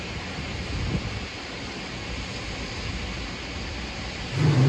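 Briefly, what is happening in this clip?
Wind buffeting the microphone over choppy water.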